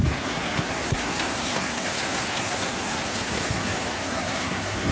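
Steady rain falling, with a few dull thumps in the first second or so.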